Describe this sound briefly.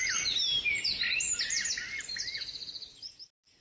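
Songbirds chirping and singing outdoors, with quick runs of short, high calls that come and go in clusters.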